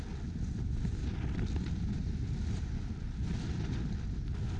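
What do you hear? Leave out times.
Wind buffeting a GoPro HERO5's microphone during a fast downhill ski run: a loud, steady rumble and rush.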